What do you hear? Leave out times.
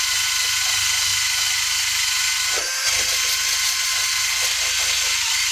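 Power tool running in several edited stretches.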